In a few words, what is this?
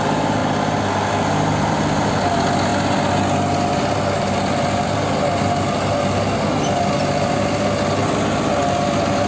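tractor engine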